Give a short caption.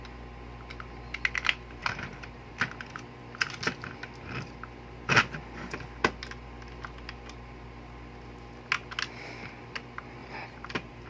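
Irregular small clicks and knocks of plastic and metal parts being handled and pressed together while a spring-type airsoft M1911 pistol is reassembled.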